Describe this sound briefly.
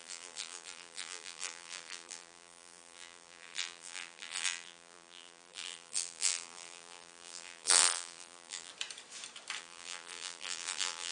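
Irregular metallic clicks and clinks of a 13 mm socket on a speed-brace handle being fitted to and turning out the 8 mm bolts of a Rotax 582 gearbox's aluminium housing.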